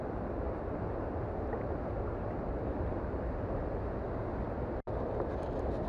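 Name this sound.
flowing water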